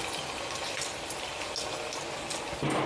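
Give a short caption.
Banana blossom vadai deep-frying in hot oil in a kadai: a steady sizzle and crackle with many small pops.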